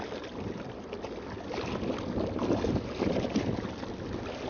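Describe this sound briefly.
Water sloshing and splashing unevenly.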